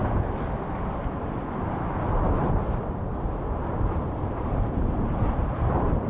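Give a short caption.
Whitewater of a glacial river in flood rushing around a kayak in rapids: a steady low rush, with paddle strokes and spray splashing through it.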